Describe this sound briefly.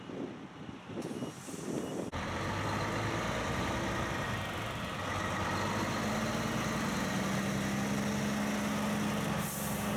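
Heavy trucks' diesel engines running, a steady low drone.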